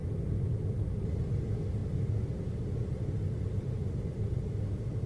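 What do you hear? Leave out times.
Library ambience: a steady, unchanging low rumble of room tone, with a faint thin high tone running through it.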